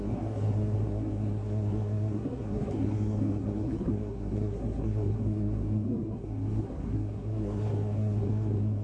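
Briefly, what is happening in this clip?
Steady drone of the De Havilland DHC-8-300's Pratt & Whitney PW123 turboprop engines and propellers at low power, heard inside the cabin: a strong low propeller hum with a stack of steady tones above it and an even level.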